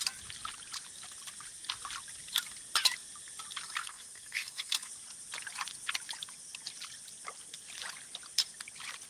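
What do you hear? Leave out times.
Water pouring and trickling.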